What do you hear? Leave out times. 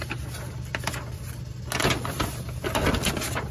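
A large paper instruction sheet rustling and crinkling as it is handled and unfolded.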